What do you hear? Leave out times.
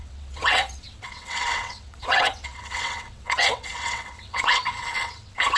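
Syringe and hose sucking used engine oil out of a four-stroke lawn mower's crankcase.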